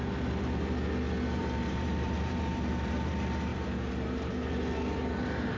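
Electric atta chakki flour mill and its cyclone air system running. It makes a loud, even machine drone with several steady tones held throughout.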